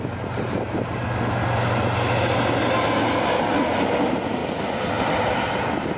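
Class 311D (Vossloh Euro 4000) diesel locomotive passing close by, its engine running with a steady low hum over wheel-on-rail noise. The sound grows loudest as it goes past, about halfway through.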